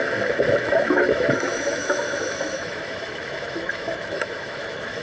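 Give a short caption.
Scuba diver breathing through a regulator underwater.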